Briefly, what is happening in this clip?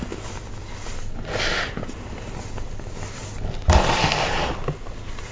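Hands crunching and crumbling clumps of packed baking soda.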